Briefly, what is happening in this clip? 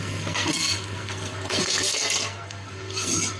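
Steel ladle scraping and clinking against a steel kadai in several short bursts as the fried dal, chillies and coconut are scooped out of the pan.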